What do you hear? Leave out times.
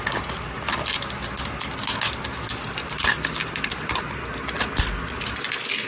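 Long fingernails clicking and tapping on a hard plastic toy capsule in quick runs of clicks, with scattered scratchy picking sounds later as the paper label is peeled off the plastic.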